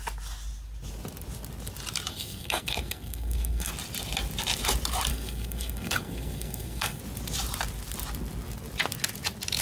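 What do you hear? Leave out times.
Paper handling: sticker sheets and memo-pad paper rustling and crinkling.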